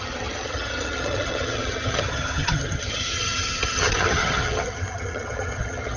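Radio-controlled model Tiger I tank's small electric gear motors whining over a low rumble, with a few sharp clicks in the middle.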